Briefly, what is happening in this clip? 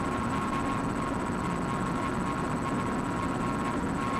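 Loud, steady droning noise over a rumble, with two steady mid-pitched tones and a constant thin high whine.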